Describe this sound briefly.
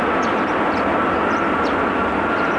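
Boeing 747-400F freighter's four turbofan engines spooling up to takeoff thrust.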